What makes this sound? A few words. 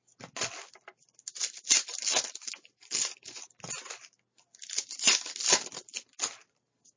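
card pack wrapper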